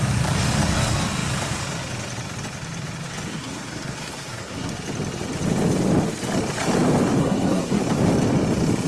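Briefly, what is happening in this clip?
Trials motorcycle engines running and revving in short bursts as riders pick their way through a section.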